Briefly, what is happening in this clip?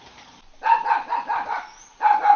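Wood fire crackling under a bubbling cooking pot, with scattered sharp crackles.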